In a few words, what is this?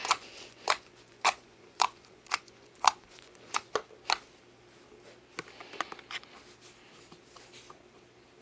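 slime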